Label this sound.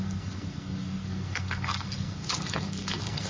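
water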